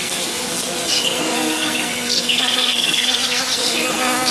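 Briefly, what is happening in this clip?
Bees buzzing among apple blossom, a steady drone whose pitch shifts as they move about the flowers, with short high trills over it.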